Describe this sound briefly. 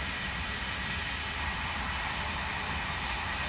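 Steady running noise of a passenger train heard from inside the carriage: a low rumble under a rushing hiss, unchanging throughout.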